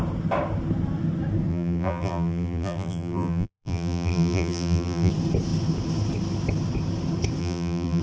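Kitchen cookware and utensil clatter, with scattered light clicks and clinks of metal over a steady low hum; the sound drops away sharply near the end.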